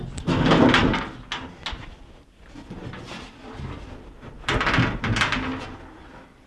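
Sheet-metal cowl of a 1951 John Deere MT tractor scraping and clunking as it is worked loose and lifted, in two bursts, about half a second in and about four and a half seconds in, with quieter rattling between.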